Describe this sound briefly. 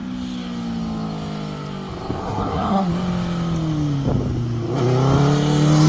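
Formula 2 racing sidecar with a Honda CBR600 inline-four engine revving hard as it passes.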